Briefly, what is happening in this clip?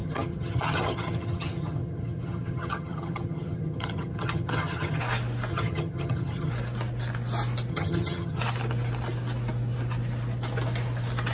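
Cardboard toy box being handled and opened: scattered taps, scrapes and rustles of the packaging.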